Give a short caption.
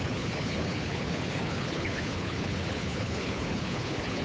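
Waterfall and river rapids rushing: a loud, steady roar of white water, with a few faint, short high chirps above it.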